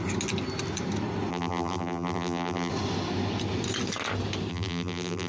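Metal domed tractor-decoration knobs clicking and clinking against each other as a hand sifts through a pile of them, with one louder scrape about three and a half seconds in, over a steady low hum.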